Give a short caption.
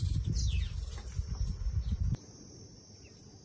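A steady high-pitched insect drone.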